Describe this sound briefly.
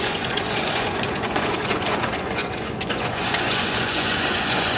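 Wheels of a large plastic toy dump truck rolling over a concrete sidewalk as it is pushed along: a steady rattling rumble with many small clicks.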